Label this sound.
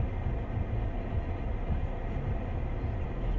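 vehicle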